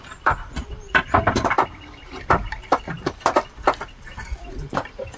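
Scattered knocks and clacks of rough wooden planks being handled and set in place, about a dozen irregular hits with quiet between them.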